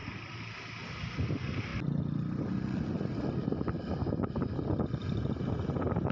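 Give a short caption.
Motorcycle engine running while riding along a road, with wind buffeting the microphone.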